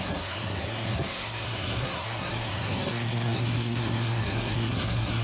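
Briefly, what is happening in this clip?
Wacker Neuson ride-on power trowel running steadily as its spinning blades float a fresh concrete slab.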